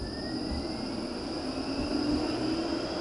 Sound effects > Vehicles
A tram leaving in Tampere, Finland. Recorded with OnePlus Nord 4.
tram, transportation, vehicle